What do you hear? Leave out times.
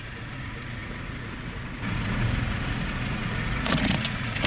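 A car's engine idling as the car creeps over small objects, with sharp cracks and snaps as hard plastic toys and plastic tubes of wooden toothpicks break under the tyre.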